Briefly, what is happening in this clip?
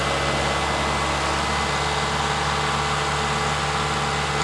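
An engine running at a steady speed, a constant low hum with several fixed tones that neither rises nor falls.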